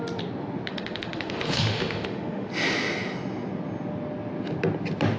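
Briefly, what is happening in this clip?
Clicks and taps of hands handling a phone close to its microphone.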